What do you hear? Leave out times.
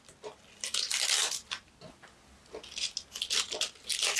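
Kitchen food-preparation sounds.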